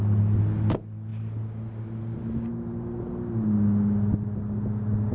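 A car door slams shut about half a second in, over the steady hum of a Volkswagen New Beetle's engine idling; the engine note drops slightly a little past halfway.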